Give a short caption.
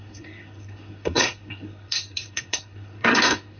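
Shell being peeled by fingers off a hard-boiled egg that peels badly, coming away in small pieces. Scattered small crackles and ticks.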